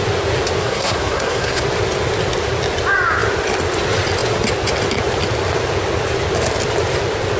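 A single harsh bird call about two and a half seconds in, over a steady background hiss, with scattered small clicks and rustles as a knife and gloved hands work inside a deer carcass being field-dressed.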